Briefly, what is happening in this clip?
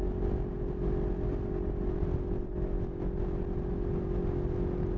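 CFMoto 400NK's parallel-twin engine running at highway cruising speed.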